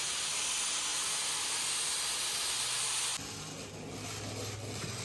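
A loud, even hiss cuts in suddenly and stops about three seconds in. It gives way to a quieter sound with a low steady hum as a small 90-amp flux-core wire welder welds steel.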